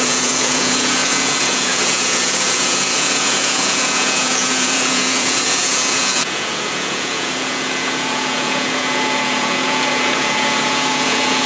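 Tesvor A1 robot vacuum running on its quietest suction setting: a steady motor hum with a held whine, which drops a little in level and turns duller about halfway through.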